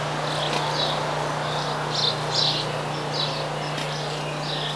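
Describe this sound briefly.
Small birds chirping in short, high notes, scattered irregularly, over a steady low hum and a faint hiss.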